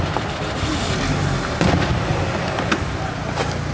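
Daytime aerial fireworks shells bursting. One sharp, loud bang comes about two seconds in and a few fainter reports come near the end, over a steady low rumble.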